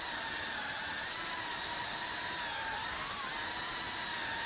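GEPRC Cinelog cinewhoop FPV drone's brushless motors and ducted propellers whining steadily in flight. The pitch wavers slightly with throttle and rises briefly about three seconds in.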